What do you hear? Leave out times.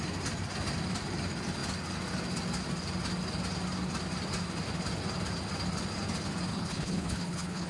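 1909 Lorraine de Dietrich racing car's 130 bhp four-cylinder engine idling, loud and steady.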